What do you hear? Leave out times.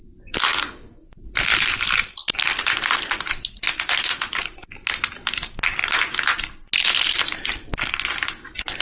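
Painted plaster-clay figures squeezed and broken by hand: dense, repeated cracking and crunching as the hardened shell splits and crumbles.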